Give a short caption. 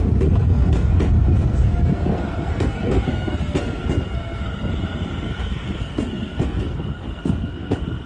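Tobu 50050 series electric train pulling into a station. A rumble builds as it draws close, with rapid clicking of wheels over rail joints.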